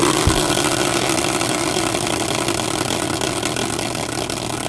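Hand-spun prize wheel, a caster wheel on a metal bracket, spinning freely on its bearing with a steady whir that slowly fades as it coasts down. There is a short low knock about half a second in.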